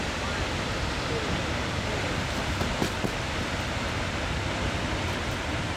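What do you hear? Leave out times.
Seljalandsfoss waterfall: the steady, unbroken rush of water plunging into its pool.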